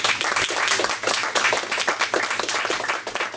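Audience applauding: many hands clapping irregularly, dying away near the end.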